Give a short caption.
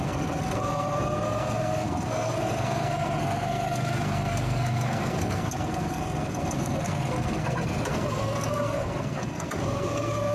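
Go-kart engine running steadily under way, its pitch rising and falling a little as the kart goes through the track's turns.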